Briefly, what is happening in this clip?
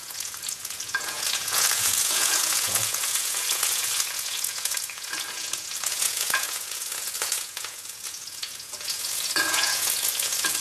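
Chopped shallots, fenugreek seeds and dried red chillies sizzling in hot oil in a pan as they are stirred. The hiss of the frying swells and fades, with the occasional knock or scrape of the spoon against the pan.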